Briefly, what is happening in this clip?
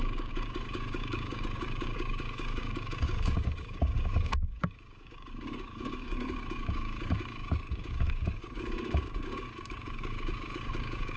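2020 KTM 300 XC-W TPI's single-cylinder two-stroke engine running at trail-riding speeds, its revs rising and falling as the throttle is worked.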